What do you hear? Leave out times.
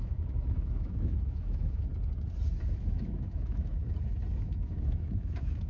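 Steady low rumble of a car driving along a dirt farm road, heard from inside the cabin.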